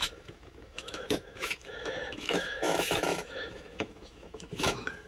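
Hard plastic parts of a laptop cooling stand clicking, rattling and scraping as hands try to work a detachable piece off the frame, with a few sharper clicks along the way.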